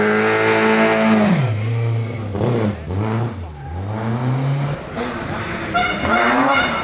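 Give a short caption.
Rally car engines revving hard, their pitch climbing and falling again and again with each gear change and lift as the cars pass on the stage.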